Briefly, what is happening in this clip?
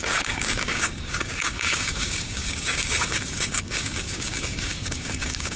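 Outdoor ambience.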